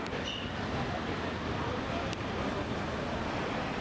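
Outdoor chatter of a group of people over a steady rush of vehicle noise, with a sharp click about two seconds in.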